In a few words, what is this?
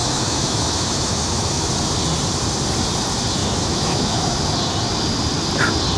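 insects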